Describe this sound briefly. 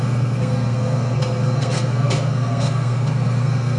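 Electric pottery wheel running with a steady low hum as it spins a wet clay cylinder.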